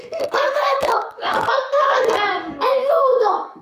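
Boys shouting and yelling without clear words, with several sharp hand smacks in the first half.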